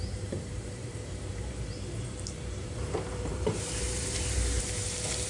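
Sliced ivy gourd frying in oil in a pan: a faint sizzle with a few light knocks, growing into a louder, hissing sizzle from about three and a half seconds in as the pan is uncovered.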